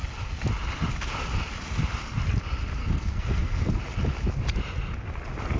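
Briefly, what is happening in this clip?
Mountain bike ridden fast over a bumpy dirt trail: wind buffeting the microphone over tyre rumble, with irregular knocks and rattles from the bike over bumps.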